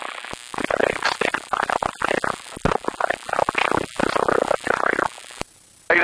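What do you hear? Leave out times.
Indistinct, broken-up voices over the aircraft's audio feed.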